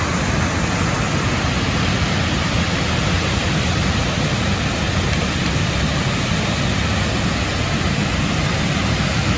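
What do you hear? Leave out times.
A waterfall, its falling water making a steady, even rushing noise that does not change.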